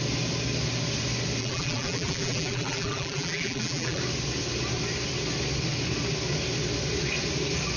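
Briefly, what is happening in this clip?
Dishwasher running, a steady rush of spraying water over a low, even hum of its motor. A few light clicks of plastic Lego Technic pieces being handled.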